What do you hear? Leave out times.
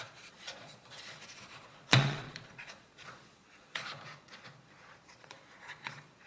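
Cotton-gloved hands handling a phone's cardboard box, tray and paper insert.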